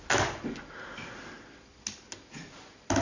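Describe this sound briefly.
A hand-cranked drill with a screwdriver bit driving a wood screw into wood: a few sharp clicks and knocks.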